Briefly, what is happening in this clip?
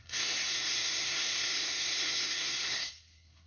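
Cordless drill running in three bursts.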